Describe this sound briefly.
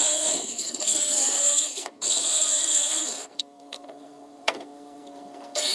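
Handheld circular saw cutting through a wooden board in two long runs.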